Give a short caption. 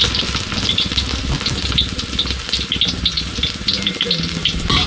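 Metal spatula scraping and tapping round a large iron wok as sliced onions fry in oil, with an uneven sizzle.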